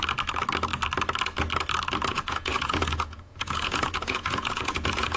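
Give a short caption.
Fast typing on a Corsair K70 RGB TKL mechanical keyboard with stock linear silver switches, stock keycaps and lubed stabilisers: a dense stream of key clacks. Two brief pauses break it.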